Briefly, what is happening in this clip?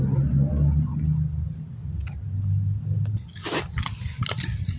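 A beagle chewing and crunching a raw chicken breast bone.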